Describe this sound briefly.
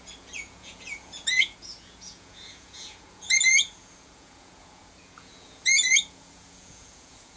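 Rainbow lorikeet screeching.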